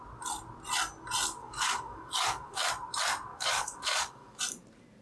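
Crispy oven-baked chicken wing skin crunching: a run of about ten short, crisp crunches, roughly two a second, starting about half a second in and stopping about four and a half seconds in.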